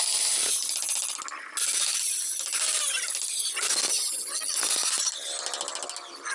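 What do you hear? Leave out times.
Hand chisel cutting into hardwood, a fast crackling rattle of clicks broken by harsher scraping strokes as the blade is pushed through the grain.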